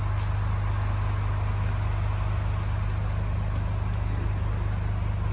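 Steady low hum of idling bus and truck engines, with a constant rush of traffic-like noise.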